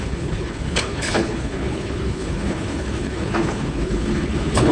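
Mazak manual lathe running with a steady low rumble while its headstock speed levers are shifted to the next spindle speed, with a few short metallic clicks and clunks from the levers and gears.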